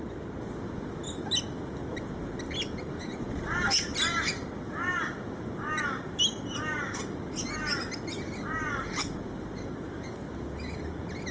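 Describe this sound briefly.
Birds calling.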